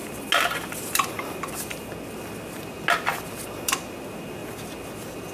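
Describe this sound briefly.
Hand ratchet and socket snugging down bolts on an engine: a dozen or so isolated metal clicks and clinks at irregular spacing.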